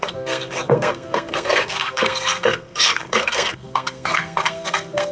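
Metal spoon stirring and scraping a thick red chili-paste seasoning in a ceramic bowl, with quick repeated clinks and scrapes of the spoon against the bowl. The stirring starts about half a second in.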